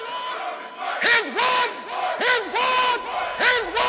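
Men's voices shouting in short calls that rise and fall in pitch, several overlapping, over a steady held tone.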